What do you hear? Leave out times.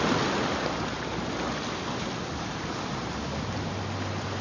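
Sea waves breaking over rocks at the shoreline.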